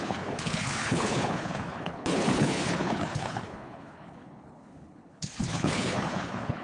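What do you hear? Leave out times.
Aerial firework shells bursting in a steady sequence.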